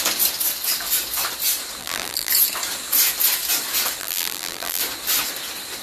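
Short, quick bursts of spray hissing onto the truck's cab panel, about two or three a second, as paint is dabbed on in random spots to build a fake rust patina.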